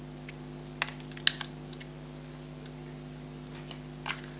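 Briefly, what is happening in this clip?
Scattered plastic clicks and taps as batteries are fitted into the battery compartment of a TV-139F universal remote control.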